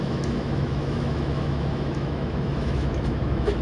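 Steady machine hum with an even hiss, a constant background drone of a running motor such as a shop fan or air conditioner.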